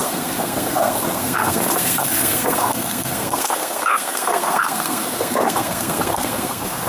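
Riding noise of a bicycle picked up by a handlebar-mounted camera: steady wind rush on the microphone, with irregular short rattles and knocks.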